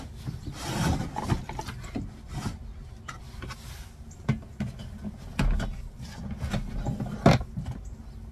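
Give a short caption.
Hands handling a large plastic water jug, a plastic basin and a stainless-steel utensil cup on a wooden shelf: irregular knocks, rubs and clinks.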